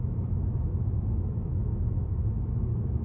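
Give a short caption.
Steady low rumble of a car driving on the road, heard from inside the cabin: tyre and engine noise.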